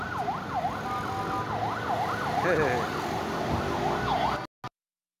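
Emergency vehicle siren in a fast yelp, its pitch sweeping up and down about twice a second, over low street traffic noise. It cuts off abruptly about four and a half seconds in.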